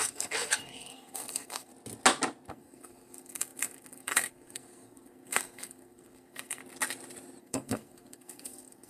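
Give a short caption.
An onion being peeled and trimmed by hand: irregular crackles, rustles and sharp clicks as the dry papery outer skin and layers are pulled and cut away, over a faint steady hum.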